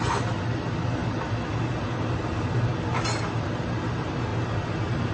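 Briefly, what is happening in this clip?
Pork steak simmering in broth in a non-stick pan, a steady bubbling hiss over a low hum.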